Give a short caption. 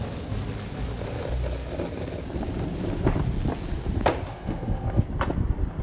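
Skateboard wheels rolling on concrete, broken by sharp clacks of the board popping and landing.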